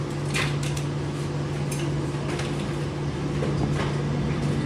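A steady low hum, with a few sharp clicks and creaks scattered through it, the first about half a second in.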